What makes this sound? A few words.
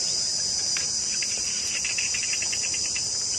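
insects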